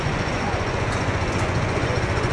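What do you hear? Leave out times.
Steady low mechanical rumble in city street ambience.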